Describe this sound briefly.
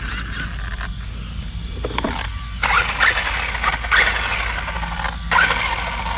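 Electric motor of a Redcat Camo TT Pro RC trophy truck, run on a 3S LiPo, whining under throttle with its pitch sweeping up and down in quick bursts.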